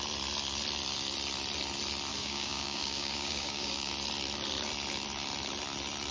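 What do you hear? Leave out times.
Pneumatic needle scaler running steadily, its steel needles hammering loose rust scale off the ribbed cast-iron housing of a 14-bolt differential.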